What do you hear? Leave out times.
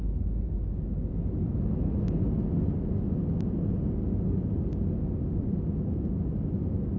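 Airbus A320 cabin noise on the landing roll: a loud, steady low rumble of the engines and the aircraft rolling on the runway.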